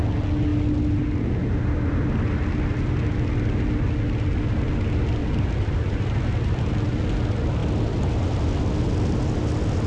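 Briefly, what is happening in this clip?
Carbon-Z Cessna 150 electric RC model seaplane in flight, heard from its own onboard camera: a steady motor-and-propeller hum under heavy wind rush on the microphone.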